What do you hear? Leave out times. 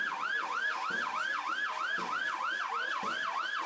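Fire engine siren sounding a fast yelp.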